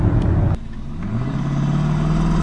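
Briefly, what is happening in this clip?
2015 BMW X5's engine and exhaust under hard acceleration.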